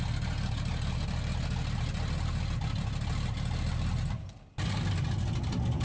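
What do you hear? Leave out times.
Cammed small-block Chevy V8 in a 1983 Chevy C10, breathing through long-tube headers and short 12-inch glasspack mufflers with turn-downs, idling with a lopey cam rhythm.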